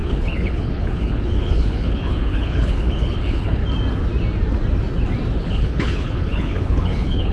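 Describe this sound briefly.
Songbirds chirping in quick, rapid runs over a steady low outdoor rumble.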